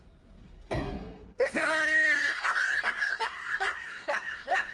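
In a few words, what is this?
laughter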